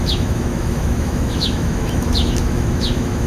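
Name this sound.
house sparrow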